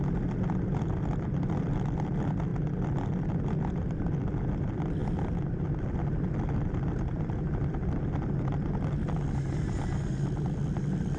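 Wind buffeting the microphone of a camera on a moving road bicycle, a steady low noise with the hiss of tyres on tarmac under it.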